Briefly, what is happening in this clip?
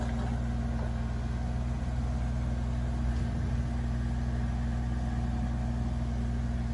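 2022 Cat 301.6 mini excavator's diesel engine running at a steady speed.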